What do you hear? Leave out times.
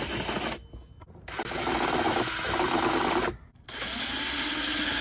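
Power drill boring out holes in a plastic car underbody cover.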